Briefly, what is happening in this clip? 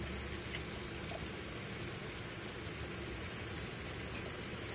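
Consul 16 kg top-load washing machine filling with water while its agitator churns the load: a steady rush of water.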